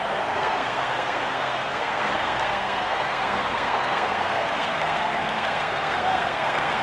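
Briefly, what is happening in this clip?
Large football stadium crowd cheering and applauding steadily, a sustained ovation for the home team's long punt return.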